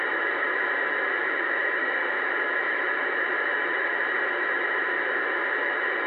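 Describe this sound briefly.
Uniden Bearcat 980SSB CB radio on AM channel 28 hissing with steady, unbroken static through its speaker, the squelch open and no one transmitting.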